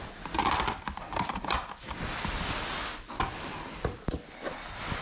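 Clicks and knocks of a rubber stamp being handled in a clear plastic box on a table, with a soft rustle in the middle.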